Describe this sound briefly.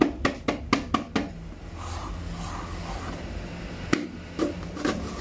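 Paper poster being poked with a pointed tool and torn open by hand.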